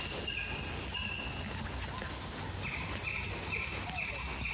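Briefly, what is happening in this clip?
Rural outdoor ambience.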